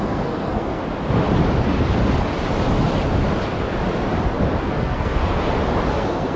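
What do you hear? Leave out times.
Sea surf washing on the shore.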